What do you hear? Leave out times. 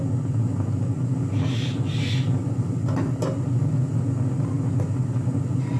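Milk tea boiling hard in a steel saucepan on a gas burner: a steady low rumble, with repeated splashes and clinks as a steel ladle stirs and lifts the tea.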